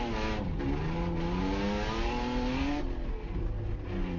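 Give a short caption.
BMW 525i (E34) rally car's 2.5-litre straight-six engine revving hard and falling back again and again as it is driven through a dirt slalom.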